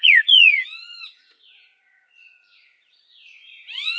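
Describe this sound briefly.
Green-winged saltator (trinca-ferro) singing.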